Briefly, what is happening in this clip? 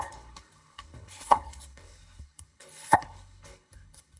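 Large kitchen knife cutting raw potatoes into wedges, each stroke ending in a sharp knock of the blade on a wooden cutting board.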